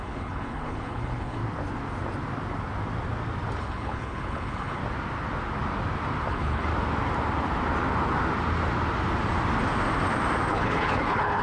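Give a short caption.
City street traffic: cars driving past, the noise growing louder.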